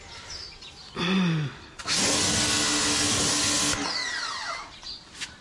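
Ingco 1400W electric pressure washer triggered: a short burst with a falling tone about a second in, then the motor and pump run with the water jet hissing for about two seconds. It cuts off sharply when the trigger is released, with a falling whine as the motor winds down.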